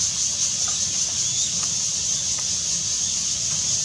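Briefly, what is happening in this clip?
Rain falling steadily.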